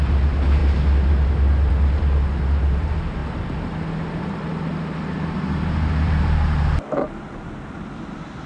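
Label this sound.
tyre blowout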